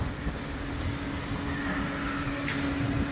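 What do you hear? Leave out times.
A motor vehicle engine running steadily.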